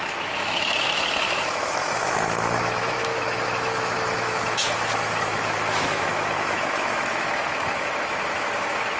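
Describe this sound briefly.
Vintage diesel buses moving off and driving past one after another, engines running steadily.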